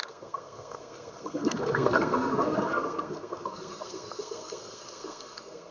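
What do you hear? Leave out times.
Scuba diver breathing through a regulator underwater.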